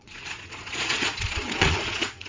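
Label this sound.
plastic bag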